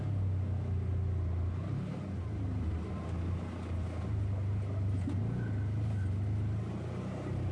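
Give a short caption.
Polaris General side-by-side UTV's engine running under load over dirt trails.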